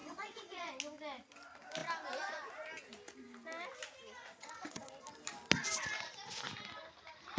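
Children's voices chattering as they play, with two sharp knocks, one about five and a half seconds in and one near the end.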